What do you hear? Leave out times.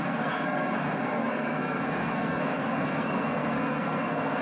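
Heavy machinery engine running steadily.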